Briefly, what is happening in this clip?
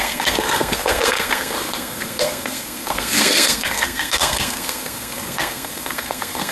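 Foil wrappers of trading card packs crinkling and tearing as packs are opened by hand, with cardboard rustling and scattered small clicks and taps at an irregular pace.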